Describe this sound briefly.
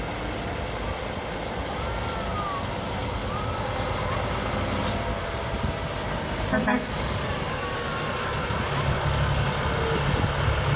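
Kenworth T880 tow truck's diesel engine running as the truck pulls away, growing gradually louder.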